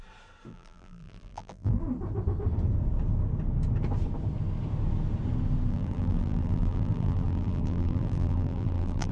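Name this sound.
truck engine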